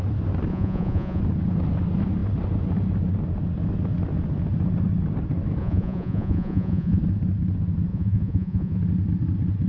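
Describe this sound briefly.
Motorcycle engine running under way at a steady speed.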